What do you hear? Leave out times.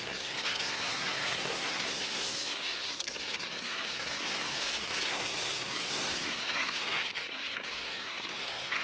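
Skis running through powder snow: a steady hiss of sliding snow and air rush that swells and eases slightly with the turns.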